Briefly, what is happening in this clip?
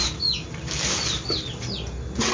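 Plastic polybags rustling and crinkling in irregular strokes as they are handled and filled by hand with a planting mix of manure and rice-husk charcoal. Short high chirps repeat throughout.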